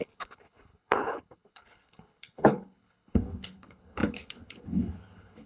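Metal NAS chassis being handled and turned over on a table: about seven sharp knocks and clicks, scattered and uneven.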